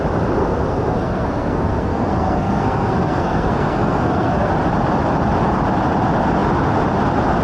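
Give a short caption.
Steady rush of the Bow River's fast water running toward Bow Falls, an even unbroken noise.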